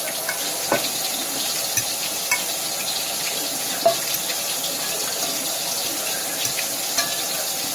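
Steady hiss from the wok simmering on the stove, with a few sharp clicks of a utensil against the plate as cooked eggplant strips are laid on it. The loudest click comes about three and a half seconds in.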